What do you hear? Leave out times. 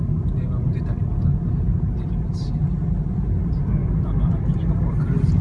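Steady low rumble of engine and road noise inside the cabin of a Mazda Demio XD, its 1.5-litre four-cylinder turbodiesel pulling the car along at town speed.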